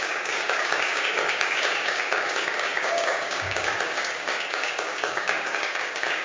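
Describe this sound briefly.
Audience applauding.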